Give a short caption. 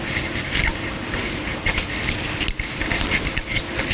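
Scattered small clicks and knocks of hands working on a Watkins No Fault spa heater assembly, pulling its thermistor sensors and wiring free.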